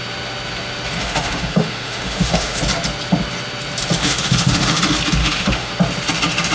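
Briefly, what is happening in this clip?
A knife skinning a Japanese sea bass fillet on a cutting board: scattered light taps and knocks over a steady low hum.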